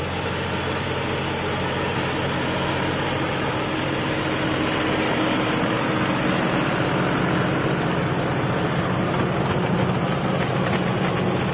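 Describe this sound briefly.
A John Deere 5405 tractor's diesel engine runs steadily under load, driving a rear rotavator whose blades churn soil and banana crop residue.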